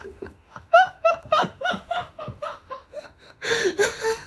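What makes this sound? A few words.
laughter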